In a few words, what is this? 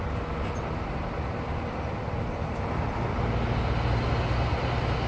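bus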